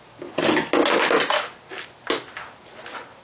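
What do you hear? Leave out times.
Hands working the wires of a computer power supply with a hand tool on a workbench.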